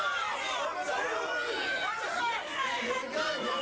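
Crowd chatter: several men talking at once in a room, their voices overlapping throughout.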